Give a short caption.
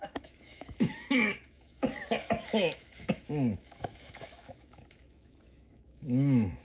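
A man's voice reacting to the burn of a super-hot chili chip.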